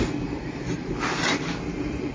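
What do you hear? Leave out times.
Small hand trowel scraping and scooping through a dry mix of sand, gravel and cement on a plastic sheet, in repeated short strokes at irregular intervals.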